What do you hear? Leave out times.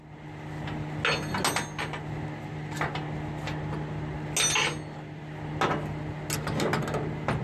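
Irregular metallic clanks and knocks on the steel deck plates of a car-hauler trailer, over a steady low hum that drops out briefly a few times.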